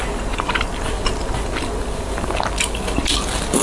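Close-miked mouth sounds of chewing spicy fire noodles: small wet clicks and smacks, then near the end a short loud slurp as a mouthful of noodles is drawn in.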